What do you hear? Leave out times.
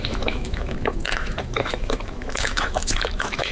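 Close-miked biting and chewing of a thick layered pastry cake with a creamy filling: crunchy bites and chewing clicks throughout, with several louder bites.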